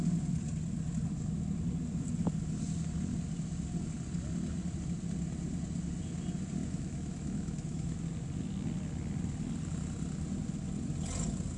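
Several UAZ off-road vehicles, UAZ-469s and UAZ Patriots, idling together, a steady low engine rumble.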